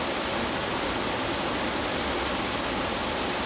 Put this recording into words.
The sound of waterfall, Zoom H2n MS+XY +Spatial audio